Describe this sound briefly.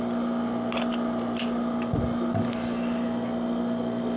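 A steady electrical hum with a slight regular throb.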